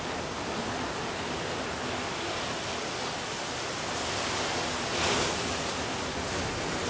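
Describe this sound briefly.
Ocean surf breaking and washing on a sandy beach.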